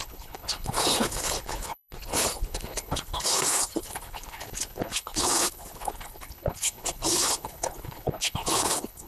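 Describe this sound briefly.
Close-miked slurping of ramen noodles from chopsticks.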